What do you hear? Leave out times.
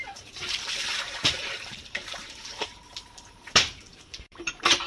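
Water splashing and pouring as small river fish are washed by hand in a steel pot and rinsed in a plastic basket under a stream of water.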